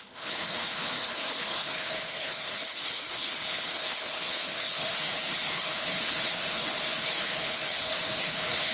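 Ballorex KS-7 2300 W electric pressure washer running, its spray gun jetting water onto a concrete wall. It makes a loud, steady hissing rush with a thin steady tone through it. It starts a moment in and cuts off suddenly near the end.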